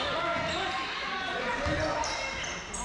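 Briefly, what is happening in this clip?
A basketball bouncing repeatedly on a hardwood gym floor during play, with players' and spectators' voices calling out across the gym.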